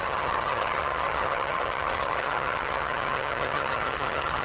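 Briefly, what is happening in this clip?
Ford F650's Cummins ISB 5.9-litre straight-six turbo diesel engine idling steadily.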